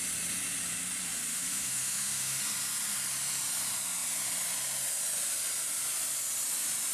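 Super stock pulling tractor, a John Deere with a turbocharged diesel engine, running flat out under load as it drags the weight sled down the track. The engine sound is steady and loud throughout.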